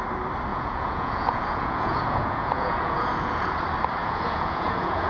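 City street ambience: a steady wash of road traffic noise from passing vehicles.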